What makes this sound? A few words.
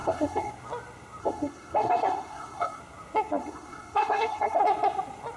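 swan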